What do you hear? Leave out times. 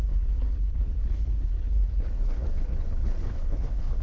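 Jeep Wrangler driving on a gravel dirt road, heard from inside the cab: a steady low rumble of engine and tyres.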